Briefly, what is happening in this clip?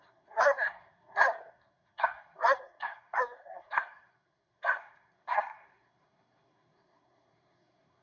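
A dog barking in quick runs of short, sharp, high-pitched barks.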